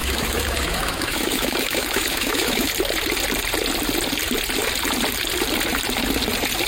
rudolstadt, market street, fountain
At one of the many street fountains in the village site. The sound of the dripping water. In the background two young bmx cyclists trying some driving tricks.
soundmap d - topographic field recordings and social ambiences
Rudolstadt, Germany, 6 October 2011, 14:17